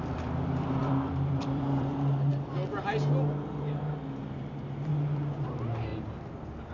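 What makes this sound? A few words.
vehicle engine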